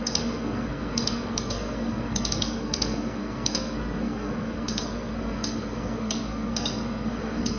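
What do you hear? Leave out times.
Computer keyboard being typed on in scattered keystrokes, single clicks and quick pairs at irregular intervals, over a steady low hum.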